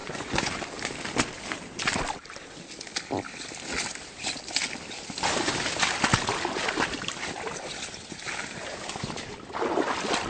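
Footsteps wading through shallow water among water plants and grass: irregular sloshing and splashing with rustling stems.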